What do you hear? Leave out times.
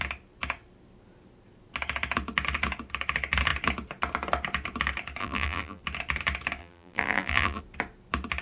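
Fast typing on an RK R87 Pro mechanical keyboard with linear switches.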